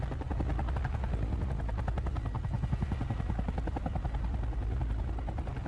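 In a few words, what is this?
drone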